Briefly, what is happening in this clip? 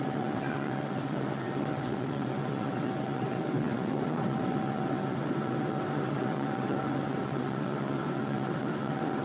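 Cabin sound of a Class 150 Sprinter diesel multiple unit under way: a steady rumble of the underfloor diesel and wheels on rail.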